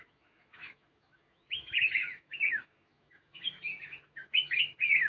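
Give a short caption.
Red-whiskered bulbuls calling.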